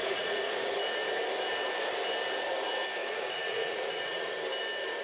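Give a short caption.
O-gauge model Alco PA diesel locomotive running on three-rail track. Its motor and wheels make a steady rushing noise, with two steady high whining tones over it.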